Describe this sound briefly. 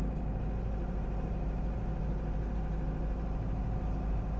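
Hyundai mini excavator's diesel engine running steadily under light load.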